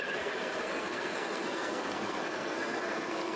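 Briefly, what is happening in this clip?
G-scale model trains running on their track, a steady rolling and rattling of wheels on rail.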